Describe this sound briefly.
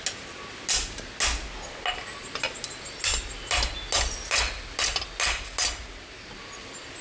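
A hammer striking a steel reinforcing bar laid across a stone.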